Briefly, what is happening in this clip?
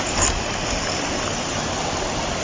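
Footsteps on a footbridge of loose wooden poles, with scattered knocks and clicks as the poles shift underfoot, over a faint steady outdoor hiss.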